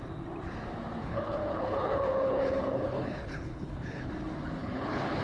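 Car engines running hard as two cars chase each other, with a wavering high-pitched squeal that swells about one and a half seconds in and fades a second or so later.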